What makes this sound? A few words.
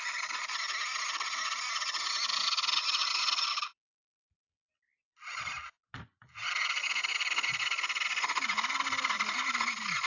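toy tractor motor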